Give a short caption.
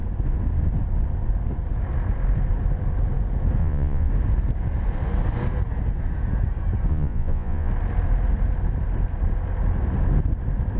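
A car driving on a snow-covered road: steady engine drone and tyre rumble on packed snow.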